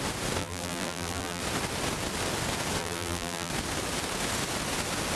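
Loud, steady hiss of noise on the microphone line, like static, with a few faint clicks.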